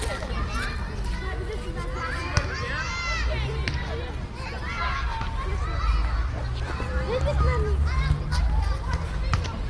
cologne, mainzer str, school backyard
kids play, steps, voices and balls
soundmap nrw: social ambiences/ listen to the people in & outdoor topographic field recordings
mainzer strasse, 2 August 2009